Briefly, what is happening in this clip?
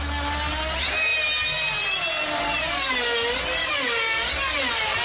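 Handheld electric wood router (trimmer) cutting along the edge of a wooden board.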